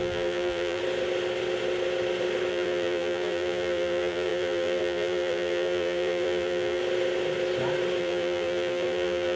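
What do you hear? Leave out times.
Electric tilt-head stand mixer running steadily, beating butter, sugar and eggs, its motor giving an even whine of two steady tones.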